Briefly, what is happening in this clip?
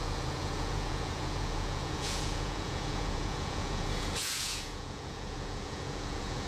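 Freight train rolling by on jointed track, a steady loud rumble of locomotives and cars.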